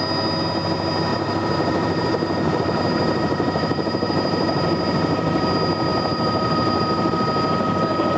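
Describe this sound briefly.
Small helicopter's engine and rotor running steadily, heard from inside the cockpit: a constant mechanical rumble with several steady whining tones over it.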